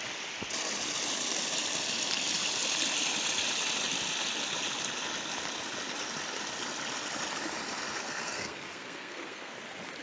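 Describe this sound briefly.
Rain floodwater flowing steadily and swirling down a whirlpool into a hole in a flooded paddy, a continuous rush of water with some gurgling.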